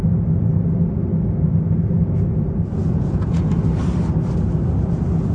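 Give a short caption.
Steady cabin roar of an Airbus A350-900 in climb: engine and airflow noise with a low hum, with a few faint clicks.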